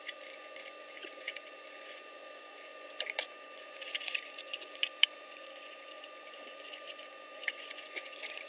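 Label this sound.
handling noise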